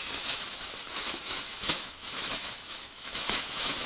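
Packaging rustling and crinkling as it is worked open by hand, with a few small clicks.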